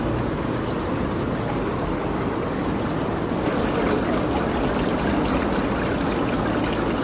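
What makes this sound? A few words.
ambient noise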